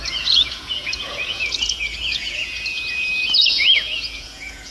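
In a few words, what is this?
birds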